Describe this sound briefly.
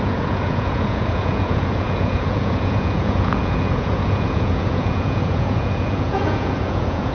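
Diesel coach engines running at idle.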